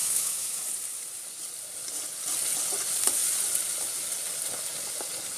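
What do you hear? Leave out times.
Sliced onions sizzling as they fry in hot oil in a black iron karai, with a metal spatula scraping and clicking against the pan as they are stirred.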